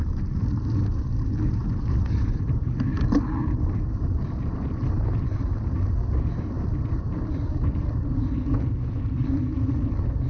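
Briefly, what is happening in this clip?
Steady wind rumble on the microphone of a camera riding along on a cyclocross bike, mixed with the bike's rolling noise and a few faint knocks.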